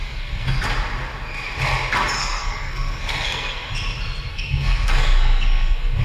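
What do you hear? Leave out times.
A squash rally.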